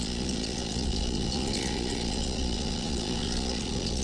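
Aquarium water faintly trickling and dripping, with many small scattered drips over a low steady hum.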